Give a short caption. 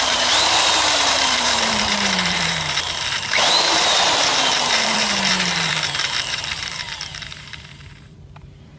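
Hitachi Koki corded electric drill test-run with no load: a click.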